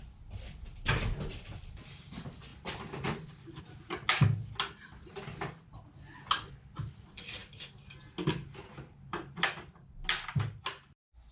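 Irregular knocks, clicks and clatter of tools and parts being handled on a workbench, with no steady running machine.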